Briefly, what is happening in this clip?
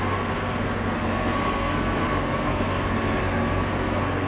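Heavy mobile cranes' diesel engines running steadily under load as they hold a steel bridge section, a dense mechanical drone with a constant low hum.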